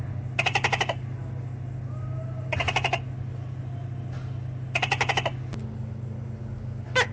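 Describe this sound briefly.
Tokay gecko calling.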